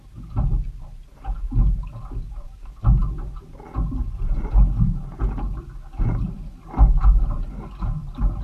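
Wind buffeting the microphone in irregular gusts, with water slapping against the hull of a small boat at sea.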